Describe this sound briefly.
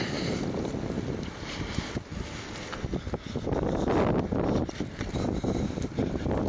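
Wind buffeting the microphone of a phone carried on a moving mountain bike, with two louder gusts.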